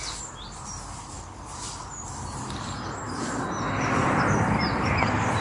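Small birds chirping now and then over outdoor background noise, with the rushing noise of road traffic swelling from about halfway through as a vehicle passes on a nearby road.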